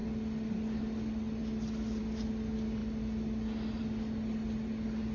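A steady low hum, one even tone, over faint room noise, with a few faint ticks.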